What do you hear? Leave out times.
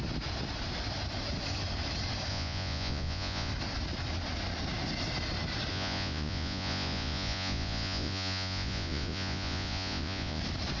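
Union Pacific double-stack container train passing at speed.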